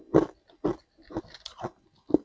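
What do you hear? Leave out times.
Hard ice being bitten and chewed close to the microphone: a dense, irregular run of sharp crunches as the chunks crack between the teeth.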